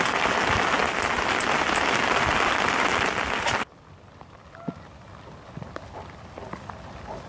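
Rain drumming on the fabric of a canopy tent, heard from inside: a dense, loud patter. About three and a half seconds in it cuts off suddenly to a much quieter patter of light rain with scattered drips.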